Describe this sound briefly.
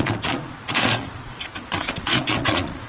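Trailer safety chains being handled at an ATV's ball hitch: irregular metal clinks and rasping scrapes as they are worked into place.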